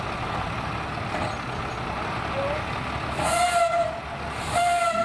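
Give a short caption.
Fendt Favorit 822 tractor running while its raised tipping trailer unloads soil. A high whistling whine comes and goes over the engine.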